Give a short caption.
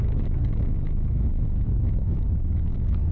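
Lifted Subaru Forester driving up a steep dirt 4x4 track: a loud, steady low rumble of engine and tyres on the mic, with a few light ticks from the gravel and body.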